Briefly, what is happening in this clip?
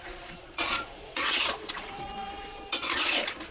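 Metal spatula stirring sliced eggplant in a metal wok: three short scraping strokes against the pan, with sharp metal clinks in between.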